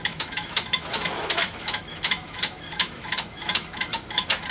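3D-printed pin-pallet escapement ticking, its steel-wire pallet pins striking the plastic escape wheel, about four ticks a second with a slightly uneven beat.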